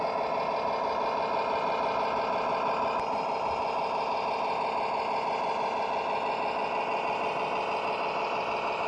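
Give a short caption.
Recorded truck-engine sound from a radio-controlled scale truck's sound module, a steady diesel drone with fixed pitch. It changes abruptly a couple of times.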